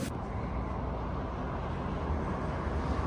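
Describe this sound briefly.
A vehicle passing along the road.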